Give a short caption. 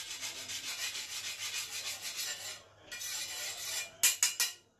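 Hand file scraping along a machete's steel edge in rapid, continuous rasping strokes as the blade is sharpened, stopping a few times for a moment.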